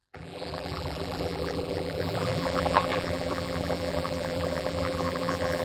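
Oliver 4705 5 hp shaper and a shop dust collector starting up and running at 7,000 RPM: a sudden start into a loud, steady rushing whir, with a hum that settles in after a second or two.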